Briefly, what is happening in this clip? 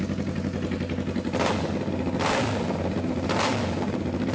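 Honda Rebel 500 and Kawasaki Vulcan 650 parallel-twin engines running together through custom handmade exhausts, revved by hand.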